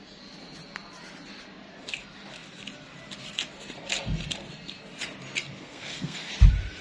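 Handling noise: scattered light clicks and taps, with two low thumps about four and a half and six and a half seconds in, the second the loudest.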